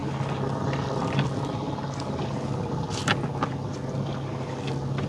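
Steady low hum of a boat engine running on the river, with scattered knocks and clicks from work on the boat; the loudest knock comes about halfway through.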